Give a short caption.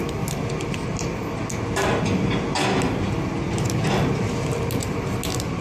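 Light clicks, ticks and rustling of enamelled copper winding wire being pressed by hand into the paper-lined slots of an electric motor stator during rewinding.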